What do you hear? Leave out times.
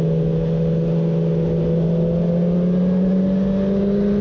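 Motorcycle engine running at a steady cruise, its pitch nearly level.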